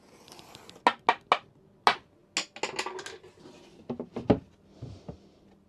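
A run of sharp knocks and clatters from thin plywood panels being handled, set down and fitted, with short stretches of soft scraping in between.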